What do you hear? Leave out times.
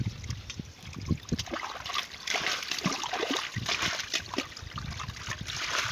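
Splashing and sloshing in shallow muddy water, with many small quick splashes.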